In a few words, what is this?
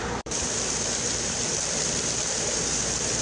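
rain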